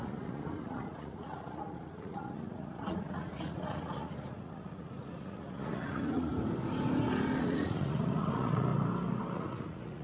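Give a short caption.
Road traffic heard from a moving motorcycle.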